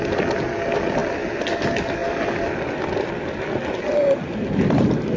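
Electric scooter with a 1000 W brushless DC motor riding over paving blocks: a thin steady motor whine over tyre rumble and fabric rubbing from a phone carried in a pocket. The whine fades about halfway through and returns near the end, rising slightly, as a louder low rumble builds.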